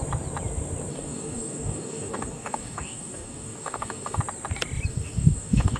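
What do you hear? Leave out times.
Geese at a waterhole calling faintly.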